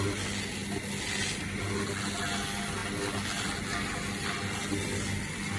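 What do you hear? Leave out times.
Handheld laser cleaning gun ablating the surface of a metal fan wheel.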